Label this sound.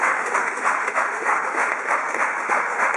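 audience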